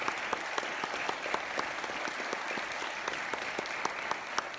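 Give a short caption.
Audience applauding in a hall.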